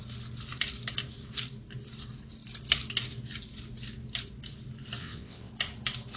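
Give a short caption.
Silicone spatula stirring moist grated zucchini in a glass bowl: faint, irregular wet squelches and light scrapes.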